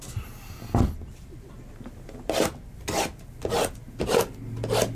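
Handling noise at a tabletop: a sharp click about a second in, then five short rubbing or scraping strokes about half a second apart.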